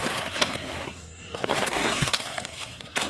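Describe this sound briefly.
Woven plastic sack rustling in two long spells as fish are tipped out of it onto grass.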